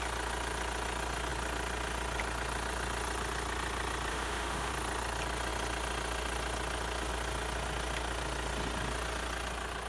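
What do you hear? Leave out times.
Hyundai Sonata NF's 2.0-litre D4EA four-cylinder common-rail turbodiesel idling steadily, heard up close in the engine bay.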